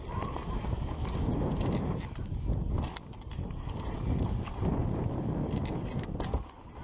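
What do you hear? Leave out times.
Mountain bike riding fast down a dirt trail: knobby tyres rolling over packed dirt and the bike rattling over the bumps, heard as a loud rumbling noise that swells and eases, dropping off briefly a few times.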